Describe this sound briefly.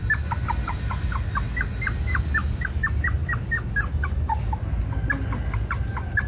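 A young puppy whimpering.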